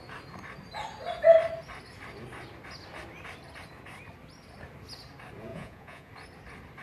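A dog panting steadily, about three to four breaths a second, with one short louder pitched sound about one and a half seconds in.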